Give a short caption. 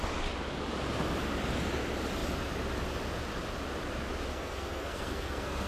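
Surf washing against shore rocks, with wind rumbling on the microphone.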